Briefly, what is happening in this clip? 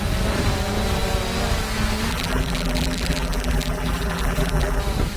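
3DR Solo quadcopter's four electric motors and propellers whining in flight, the pitch drifting up and down as it manoeuvres, over heavy wind rumble on the microphone.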